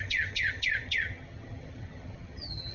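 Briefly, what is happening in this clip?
Male northern cardinal singing: a single falling whistle, a quick run of short notes.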